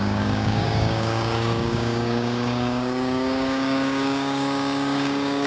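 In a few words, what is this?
fire pump engine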